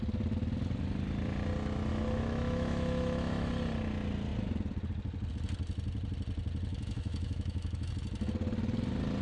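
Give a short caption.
Honda quad bike's engine running under load over soft boggy ground, its revs rising and falling again and again as the throttle is worked. A steady whine runs alongside the engine through much of the ride.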